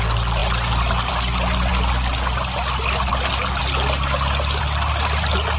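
A shallow stream running over a rock ledge, a steady rush and trickle of water with a low rumble underneath.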